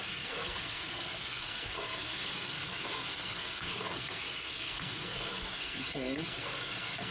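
Steady sizzle of chicken deep-frying in hot oil, with a metal spoon stirring penne through a pot of boiling water and a few light clinks against the pot. The chicken is still cooking, not yet done.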